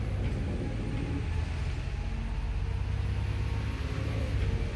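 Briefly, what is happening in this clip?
Bus engine running steadily, heard from inside the passenger cabin as a low drone.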